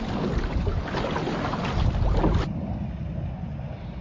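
Water rushing and splashing along the hull of a sprint canoe under way, with wind buffeting the microphone. About two-thirds of the way through it cuts off suddenly to a quieter, steady wind hiss.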